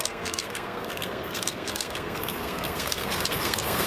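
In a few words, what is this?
train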